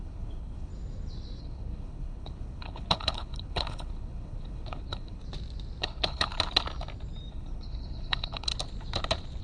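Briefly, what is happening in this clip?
Carrion crow pecking at walnut halves on a feeder tray.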